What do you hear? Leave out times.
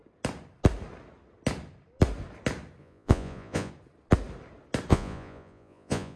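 Fireworks going off.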